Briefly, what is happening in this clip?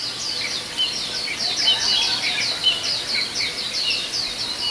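A chorus of many birds calling at once: a dense, unbroken run of quick high chirps with scattered lower notes among them.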